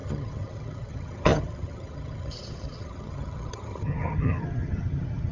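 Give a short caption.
Car being readied to leave: a steady outdoor background.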